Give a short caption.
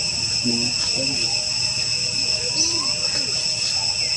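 Steady, high-pitched drone of insects in several unbroken tones.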